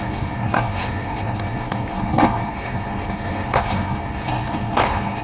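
Tennis balls struck with a racket: four sharp pops about one and a half seconds apart, alternating softer and louder, over a steady low hum.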